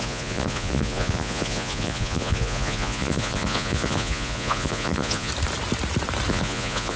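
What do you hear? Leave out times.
Steady rain.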